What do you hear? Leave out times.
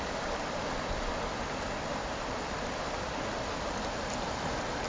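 River water rushing steadily over and around rocks in a riffle.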